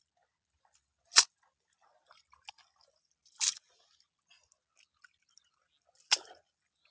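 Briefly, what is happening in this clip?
Hands squelching in wet mud while picking up small stranded shrimp and fish.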